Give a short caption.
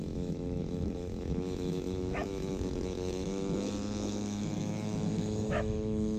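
Stinger 26cc two-stroke gas engine of an RC Beechcraft Staggerwing model running steadily at low throttle as the plane taxis on the grass.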